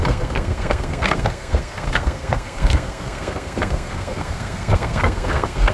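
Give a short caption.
Strong wind gusting on the phone's microphone in uneven rumbling buffets, over the rushing noise of rough surf breaking along the shore.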